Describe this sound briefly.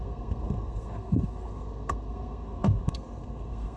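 Plastic retaining clips of a BYD Atto 3's lower dashboard trim cover popping loose under a plastic pry tool.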